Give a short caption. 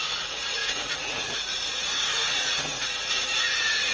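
Handheld angle grinder cutting into the metal body of an old Greyhound bus.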